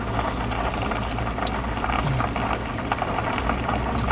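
Vehicle engine running low and steady, heard from inside the cabin, with scattered light clicks and rattles.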